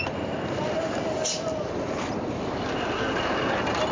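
Motorbike engine running steadily amid roadside traffic noise, with a brief hiss about one and a half seconds in.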